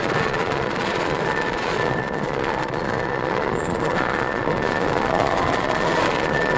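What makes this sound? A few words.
machinery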